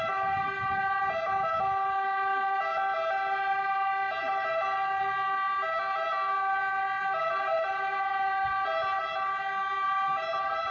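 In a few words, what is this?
ambulance siren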